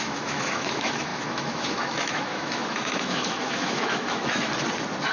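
Two small dogs play-wrestling on carpet: faint scuffling and pattering of paws and bodies, with a quick run of clicks about three seconds in and a few short louder scuffles in the second half.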